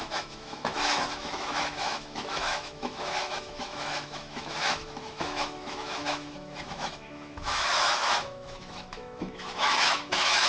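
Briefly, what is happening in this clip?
Hands working a bran and bread-flour dough against a work surface.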